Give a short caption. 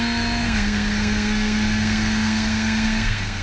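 Race car engine heard from inside the cockpit, pulling hard with a note that climbs slowly under load.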